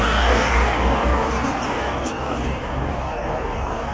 Советский район, Нижний Новгород, Нижегородская область, Россия - street sound